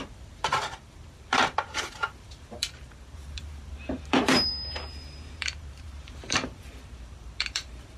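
Small metal parts of a combination plane (cams, nuts and fittings) clicking and clinking against each other and the plane body as they are handled and fitted, in about a dozen irregular knocks. The loudest, about four seconds in, rings briefly like struck steel.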